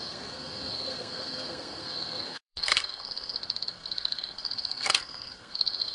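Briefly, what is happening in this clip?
Insects chirring: a steady, high, pulsing trill throughout.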